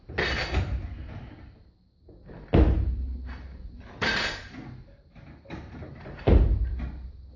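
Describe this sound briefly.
Loaded steel barbell and plates knocking and rattling, with lifting shoes slapping the platform, as a clean is caught on the shoulders and held.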